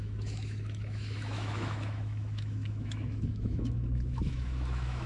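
Steady low seaside drone, with small clinks of steel plates and the sounds of people eating, a little busier in the second half.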